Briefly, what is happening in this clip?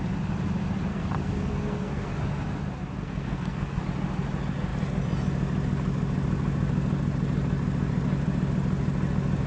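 2019 Aston Martin Vantage's twin-turbo V8 idling steadily.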